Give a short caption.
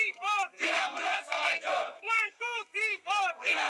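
A crowd of protesters chanting slogans.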